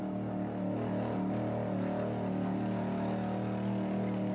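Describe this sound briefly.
Lifted mud truck's engine revving hard.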